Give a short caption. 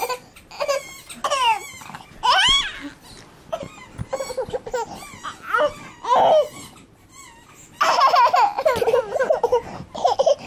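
Baby laughing and babbling in short bursts, on and off, with quiet gaps between.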